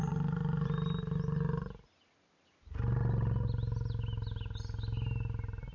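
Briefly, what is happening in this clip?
American bison bellowing: two long, low calls, one after the other with a short pause between them.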